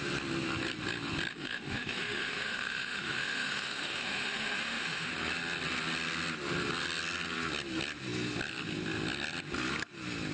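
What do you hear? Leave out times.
Race quad's engine at racing revs, heard close up from the rider's helmet; its pitch rises and falls again and again as the throttle opens and closes, with a few brief dips where the throttle is chopped.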